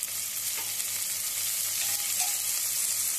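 Sliced onion, garlic and green chillies sizzling steadily in hot mustard oil in a pressure cooker while being sautéed until soft, with a metal slotted spatula stirring and scraping against the pot.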